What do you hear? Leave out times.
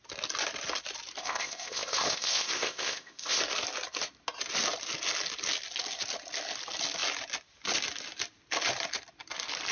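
Clear plastic film wrapped around a small cardboard box crinkling and tearing as hands work to peel it off.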